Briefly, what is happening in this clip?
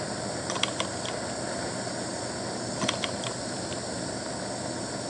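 Butane jet torch burning with a steady hiss, its flame played on the hot end of a miniature Stirling engine to get it to start.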